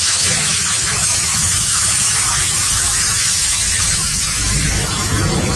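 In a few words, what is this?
background noise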